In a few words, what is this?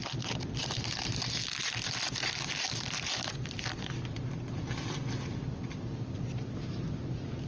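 card pack wrapper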